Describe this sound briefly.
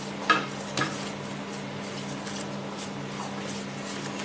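Hands shaping a ball of soft yeast dough on a glass cutting board: a few light knocks and taps against the glass.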